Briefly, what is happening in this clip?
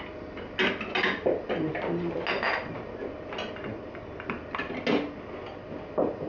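Scattered light clinks and knocks of tableware: glass tea cups set on saucers and teaspoons tapping against glass, a dozen or so short sharp strikes at uneven intervals.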